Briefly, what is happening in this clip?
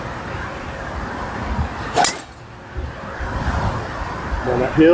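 A driver striking a golf ball off the tee.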